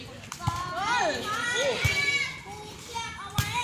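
Players' high-pitched shouts and calls during a volleyball rally, with three sharp smacks of the ball being hit, the last and loudest near the end.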